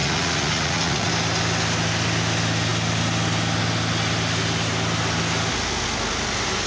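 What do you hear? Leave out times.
Mahindra 265 DI tractor's three-cylinder diesel engine running steadily under load, driving a wheat thresher through its PTO shaft, with the thresher's dense threshing noise over the engine.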